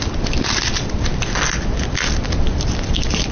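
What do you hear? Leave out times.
Pomeranian biting and chewing crisp freeze-dried vegetable chips, including cabbage, with irregular sharp crunches and crinkling.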